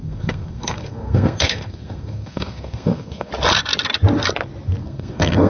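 Lego plastic pieces being handled and pressed together, a roof plate fitted onto the car: several sharp clicks and short rattles, the loudest about one and a half seconds in and again near four seconds.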